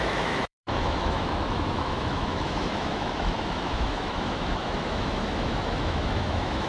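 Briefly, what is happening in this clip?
High floodwater rushing and churning over a river weir: a steady, loud rush of water.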